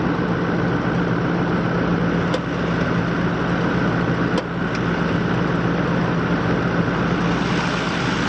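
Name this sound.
diesel engine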